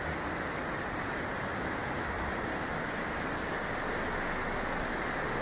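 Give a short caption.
Waterfall and mountain stream rushing steadily through a narrow rock gorge, an even, unbroken roar of water.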